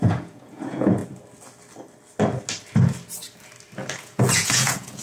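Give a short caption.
Clear plastic shrink wrap on a cardboard board game box crinkling and tearing as it is ripped off by hand. It comes in several short bursts.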